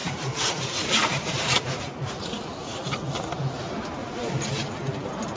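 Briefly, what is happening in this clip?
Zipper on a rooftop tent's window flap being pulled in a few short strokes, with the poly/cotton canvas rustling and rubbing as it is handled, over a steady low hum.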